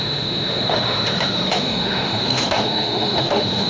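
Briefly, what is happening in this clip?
Screwdriver clicking and scraping on the cover screws and sheet-metal case of a computer power supply (SMPS) as the screws are worked loose, in many short irregular clicks. A steady high-pitched tone runs underneath throughout.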